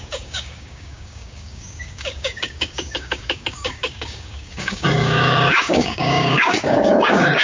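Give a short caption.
Puppies whimpering and yelping.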